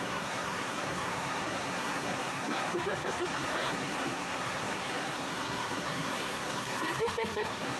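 Steady rushing of a shallow, rocky mountain stream. A few short, high voice sounds come over it about three seconds in and again in quick pulses near the end.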